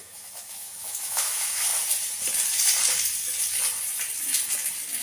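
Paratha frying in oil on a hot tawa: a steady sizzle that swells about a second in and holds, after a single light knock near the start.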